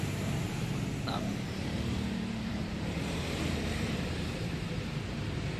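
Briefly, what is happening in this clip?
Steady low rumble of workshop background noise.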